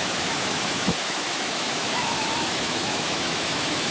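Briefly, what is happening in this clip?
Thiruparappu waterfall on the Kodayar River, water falling about 50 feet onto a rocky river bed in a steady, dense rush.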